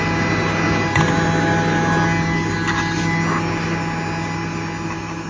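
Steady electrical mains hum over faint hiss, fading out slowly towards the end, with one faint click about a second in.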